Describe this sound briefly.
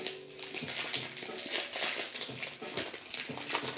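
Foil trading-card pack crinkling as it is torn open and the cards are slid out, a run of quick crackles.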